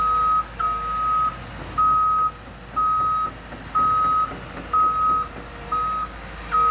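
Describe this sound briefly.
Caterpillar 316E L hydraulic excavator's diesel engine running steadily.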